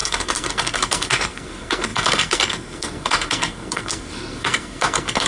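Typing on a computer keyboard: uneven runs of quick keystrokes broken by brief pauses.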